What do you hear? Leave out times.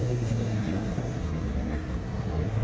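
City street traffic: motor vehicle engines running close by with a steady low hum.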